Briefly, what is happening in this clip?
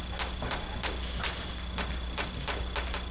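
Chalk clicking and tapping against a blackboard while drawing.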